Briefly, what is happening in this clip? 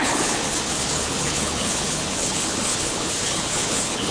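Chalkboard being wiped clean with an eraser: steady rubbing of the eraser across the board's surface.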